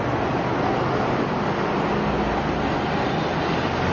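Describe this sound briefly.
Road traffic passing close.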